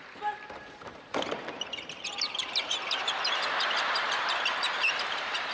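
Many sneakers squeaking on a hardwood gym floor as a large group of performers marches and turns in unison: quick, high chirping squeaks several times a second, over a wash of audience applause. A single sharp knock comes about one and a half seconds in.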